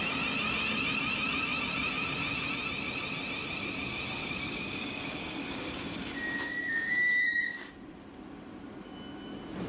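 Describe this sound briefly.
Thameslink Class 700 electric multiple unit running into the platform.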